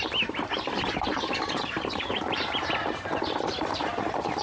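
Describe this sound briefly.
A group of domestic ducklings peeping continuously, many short high calls overlapping, with quick clicks and splashes as their bills dabble and peck at feed in shallow water in a plastic basin.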